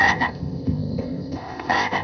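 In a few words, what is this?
frog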